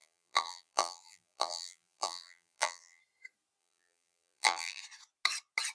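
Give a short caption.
Metal spoon scraping the inside of a ceramic bowl and clinking against the rim of a small glass jar as thick cream is spooned into the jar. It comes in three bouts of rapid scrapes and clicks with short pauses between them.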